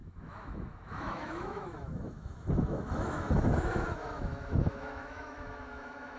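LisamRC Beetle 300 hexacopter's six brushless motors and propellers spooling up for takeoff. The whine rises and wavers as it lifts off, with heavy low rumbling on the microphone about 2.5 to 4.5 seconds in, then settles into a steadier hover whine.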